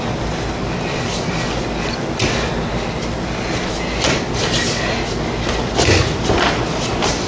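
Bare feet stepping and slapping on judo mats, with cotton judo jackets rustling as two judoka grip and move. There are a few sharp slaps, the loudest about six seconds in.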